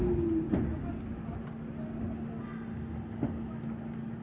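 New York City subway train running in the tiled underground station: a low rumble with a steady hum and a couple of sharp clanks.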